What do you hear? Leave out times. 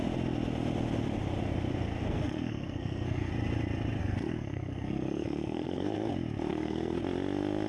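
Pit bike engine running under way, its pitch rising and falling over and over with the throttle.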